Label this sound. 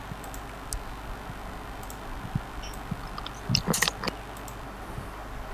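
computer mouse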